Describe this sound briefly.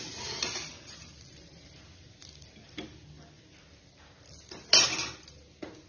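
Slotted steel spoon scraping and stirring boiled banana peels in a hot steel frying pan, with a light sizzle as the peels dry-fry.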